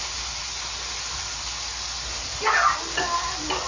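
Hot oil sizzling steadily as a batter rosette fries in a small pan, with a faint voice briefly about two and a half seconds in.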